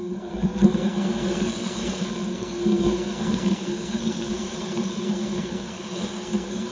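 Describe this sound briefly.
Jaguar XK's V8 engine running at a steady drone while the car drives along city streets, with road and wind noise, heard from a camera mounted on the car's flank.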